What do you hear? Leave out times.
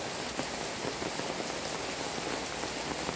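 Heavy rain pouring steadily onto a wet paved street, a dense, even hiss of countless drops.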